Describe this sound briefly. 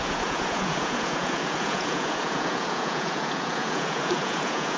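Steady rushing of river water flowing over rocks.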